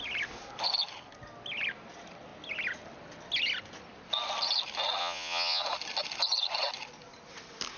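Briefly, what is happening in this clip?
Budgerigars chirping.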